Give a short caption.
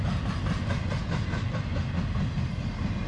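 CSX freight train's double-stack container cars rolling past at close range: a steady, loud low rumble of steel wheels on rail.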